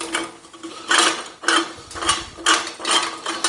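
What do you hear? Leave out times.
Glass mason jar being twisted into the steel jar ring of a sheet-metal squirrel feeder: irregular clicks, knocks and scrapes of glass against metal, with a steady faint hum underneath.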